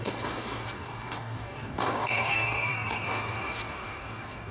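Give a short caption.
Tennis rally on an indoor court.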